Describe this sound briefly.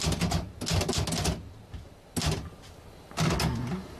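A worn 1950s Royal HH manual typewriter being typed on.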